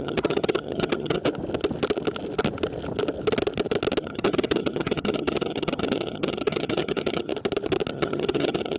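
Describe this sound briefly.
Mountain bike riding downhill over a trail of dry fallen leaves: the knobby tyres crunch through the leaves and the bike rattles over bumps in a continuous noise full of clicks, picked up by a camera mounted on the bike itself.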